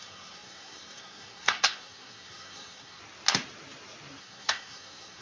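Cups knocking down onto a glass-topped table: a quick double click about a second in, a heavier knock in the middle, and a single sharp click near the end.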